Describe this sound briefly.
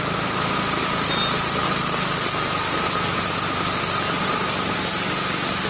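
Heavy rain pouring onto a flooded street: a dense, steady hiss of drops splashing into the running floodwater.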